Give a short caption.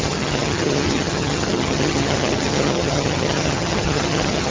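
A steady rushing noise, even throughout, with no distinct knocks or other events.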